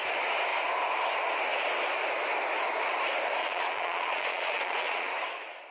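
A steady rushing wind noise that swells up at the start, holds level, and fades out near the end.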